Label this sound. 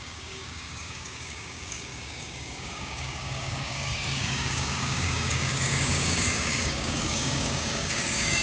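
angle grinder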